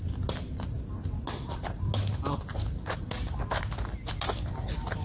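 A woven sepak takraw ball being kicked back and forth, a sharp slap from foot on ball about once a second, six kicks in all.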